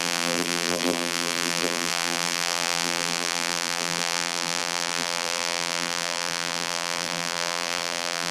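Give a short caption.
Steady rush of a waterfall pouring into a rock pool, unchanging throughout, with a few brief, slightly louder moments over it.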